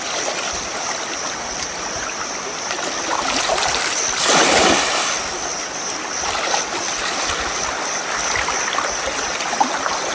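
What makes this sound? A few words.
cast net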